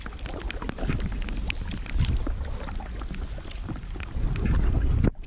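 Heavy wind buffeting the microphone of a camera held in a canoe, with many sharp ticks scattered throughout from rain striking the camera and boat. The rumble swells about five seconds in, then drops away sharply just before the end.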